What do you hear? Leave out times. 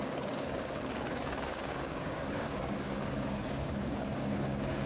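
AS355 Ecureuil 2 twin-engine helicopter hovering and flying low nearby.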